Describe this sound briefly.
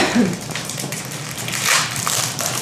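Packaging being handled during an unboxing: intermittent crinkling and rustling.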